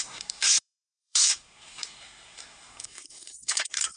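Cordless drill boring into a pine block in two short, loud spurts that cut off abruptly into dead silence. Near the end come a few sharp knocks of wooden blocks being handled.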